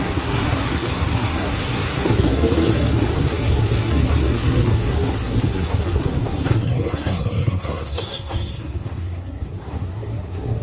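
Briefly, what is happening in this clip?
A diesel passenger train rolling slowly to a halt.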